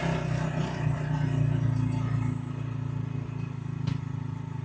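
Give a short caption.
TYM diesel tractor engine running steadily.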